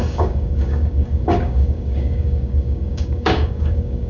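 Two short knocks about two seconds apart, the second louder, as a panel-mount temperature controller is handled and pushed into the opening of an oven's sheet-metal control panel, over a steady low hum.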